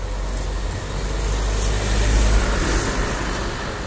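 Electric hydraulic power pack running, its motor and pump making a steady low rumble that swells louder a little past halfway through and then eases.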